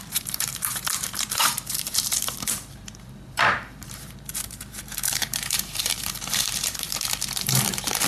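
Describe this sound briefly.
Vacuum-sealed plastic wrap on a Blu-ray case being cut with a knife and torn away.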